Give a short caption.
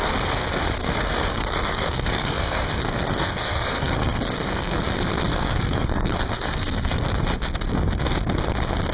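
Strong wind buffeting the microphone, a loud, even rushing.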